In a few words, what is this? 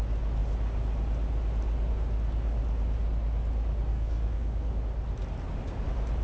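truck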